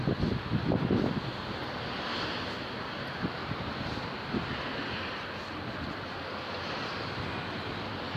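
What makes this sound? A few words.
wind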